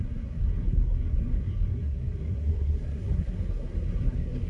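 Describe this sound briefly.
A car driving on a snowy road.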